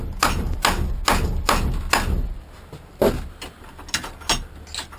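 Hammer striking a perforated steel hanger strap to bend it. Five quick, evenly spaced blows come first, then a single blow about a second later, and lighter knocks near the end.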